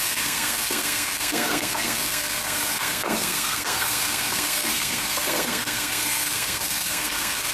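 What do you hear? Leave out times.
Chopped onions and green chillies sizzling in oil in a nonstick kadai, stirred with a steel spatula that scrapes and taps the pan at irregular moments over a steady frying hiss.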